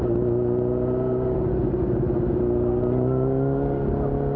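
Suzuki GSX-R1000's inline-four engine running steadily while riding, its pitch creeping up in the second half as the revs rise, over a low rumble of wind.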